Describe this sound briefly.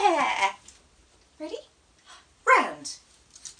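A small dog vocalizing.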